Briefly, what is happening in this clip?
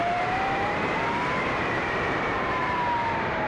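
Radio-controlled model aircraft's motor and propeller, heard loud and close with heavy wind rush from a camera on board.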